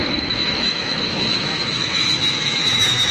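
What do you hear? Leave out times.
Boeing B-52 Stratofortress's eight turbofan jet engines passing overhead in a fly-past: a steady high whine over a broad rush.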